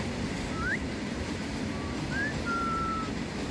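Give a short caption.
A steady low rumbling noise with a few short, thin whistle-like notes over it.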